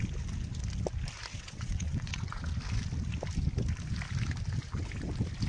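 Uneven low rumble of wind buffeting the microphone, over the faint trickle and slosh of shallow floodwater, with scattered small clicks and splashes.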